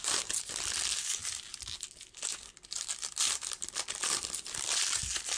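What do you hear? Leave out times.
Foil wrappers of Optic basketball card packs being torn open and crinkled by hand, in an irregular run of crackles and rips that comes and goes.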